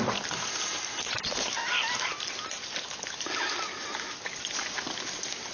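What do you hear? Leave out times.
Dachshund mother licking and nuzzling a newborn puppy: faint wet licking and slurping clicks.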